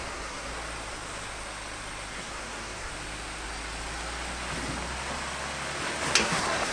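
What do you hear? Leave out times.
Lifted Jeep Gladiator's 3.6-litre V6 working at low revs as the truck crawls up a rock ledge on 40-inch tyres. The engine note rises and falls with the throttle, with a few sharp knocks from the climb. It climbs on an open rear differential, the lockers not engaged.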